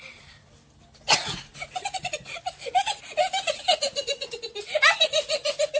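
Children's laughter: a sudden loud shriek about a second in, then a long run of rhythmic laughing, several 'ha' pulses a second.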